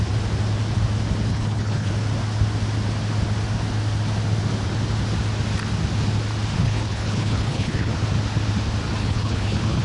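Boat engine running steadily under way, a constant low drone, over a steady rush of wind and water.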